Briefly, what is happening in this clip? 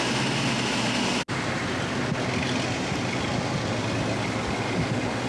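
Steady mechanical drone with a low hum under an even wash of background noise.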